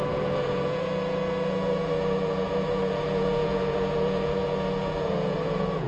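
The electric motors and propellers of a small FPV drone whine steadily at several close pitches, recorded on board. About five and a half seconds in, the pitch drops sharply, then climbs back within about half a second.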